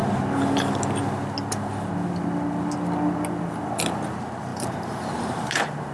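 Steady low hum of a running vehicle engine, its pitch shifting a couple of times, with a few light clicks.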